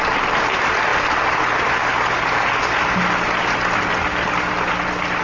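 Concert audience applauding, a dense steady clapping that slowly fades out.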